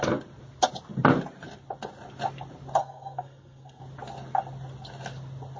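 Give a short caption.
Swiss Army knife's small flat-head screwdriver clicking and scraping against the metal screw and band of a hose clamp on a water heater supply line, in scattered sharp ticks with a few longer scrapes.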